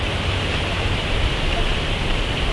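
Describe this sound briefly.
Steady hiss and low rumble on a trail camera's microphone.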